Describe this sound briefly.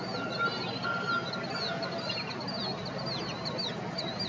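Long-billed dowitchers calling while they feed.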